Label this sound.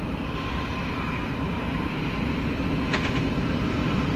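freight train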